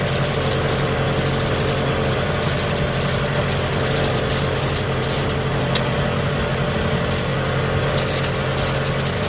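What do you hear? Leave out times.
Air compressor running steadily while a gravity-feed spray gun sprays paint in short hissing passes as the trigger is pulled and released.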